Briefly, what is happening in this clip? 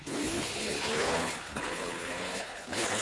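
Dirt bike engine revving up and down as it is ridden, rising and falling in pitch several times, with repeated bursts of throttle.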